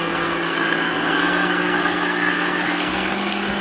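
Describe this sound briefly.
Heng Long 1/16 Tiger 1 RC tank driving, its built-in sound unit playing a simulated tank engine that steps up and down in pitch with the throttle, over a thin whine from the drive that rises and falls with speed.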